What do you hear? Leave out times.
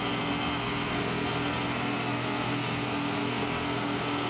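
Tracked asphalt paver's diesel engine running steadily as the paver crawls slowly up onto a low-loader trailer.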